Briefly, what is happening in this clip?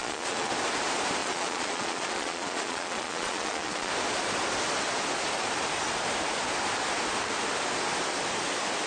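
A fast mountain river rushing over rocks, a steady, even sound of water.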